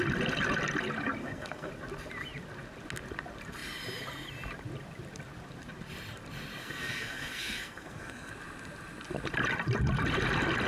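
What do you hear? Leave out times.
Scuba diver's exhaled breath bubbling out of the regulator, heard underwater.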